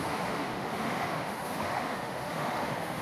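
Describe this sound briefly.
GWR Hitachi Intercity Express Train passing through the station at speed: a loud, steady rushing rumble of wheels on rail as the carriages sweep past.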